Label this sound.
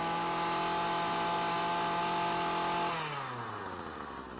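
brush cutter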